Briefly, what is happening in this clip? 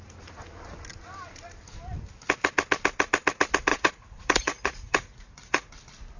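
Airsoft rifle firing on full auto.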